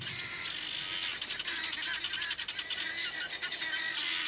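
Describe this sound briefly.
A flock of guineafowl giving harsh, rattling alarm cackles, many birds at once, raised against a hunting predator.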